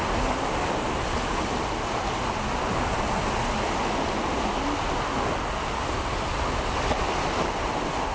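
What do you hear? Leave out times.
Steady rush of wind and choppy sea surf, with wind blowing across the microphone.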